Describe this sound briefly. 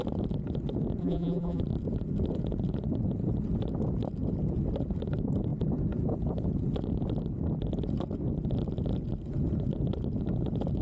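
Mountain bike ridden over a rough dirt trail, heard through a handlebar-mounted camera: steady wind noise on the microphone with constant rattling and knocking from the loose camera mount and the bike over the bumps.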